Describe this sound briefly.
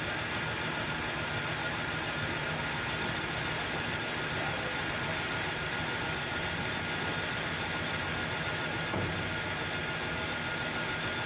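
Metal lathe running, its spindle spinning a steel shaft: a steady machine hum with a high whine, broken by a few short sharp clicks.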